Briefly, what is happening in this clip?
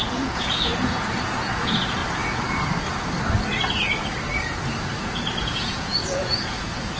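Small songbirds chirping faintly in short, high trills over a quiet outdoor background.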